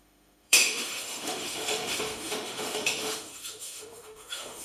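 Steel spoon scraping and rubbing across a hot iron tawa, spreading oil over it in repeated strokes. It starts suddenly almost a second in.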